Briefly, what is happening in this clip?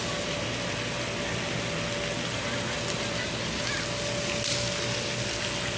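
Steady, even background hiss of an outdoor town square at night, with a faint steady hum running under it and a few soft clicks.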